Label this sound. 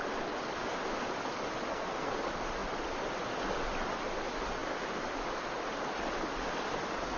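creek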